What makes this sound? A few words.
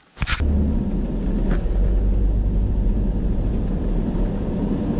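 vehicle interior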